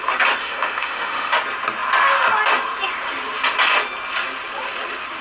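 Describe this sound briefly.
Kitchen clatter: a handful of short, sharp knocks and clicks from metal pans and utensils being handled on a steel counter.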